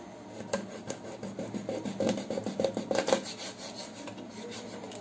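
Kitchen knife sawing back and forth through a rawas (Indian salmon) steak on a wooden chopping board: a fast run of rasping strokes, loudest in the middle, with one sharp knock a little under a second in.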